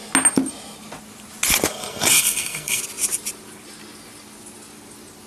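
Glass insulators knocking together as they are handled. There are two sharp clinks about a third of a second in, the first with a brief high ring. Around two seconds in comes a cluster of knocks and scraping that fades out by about three and a half seconds.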